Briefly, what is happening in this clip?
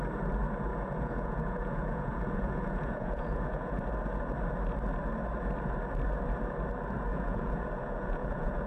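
Steady rushing noise of a bicycle ride: wind buffeting a bike-mounted camera's microphone, with tyre and road noise underneath, muffled in the upper range.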